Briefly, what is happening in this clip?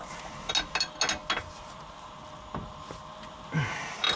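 Metal clicking of a spanner being worked on a track rod end nut.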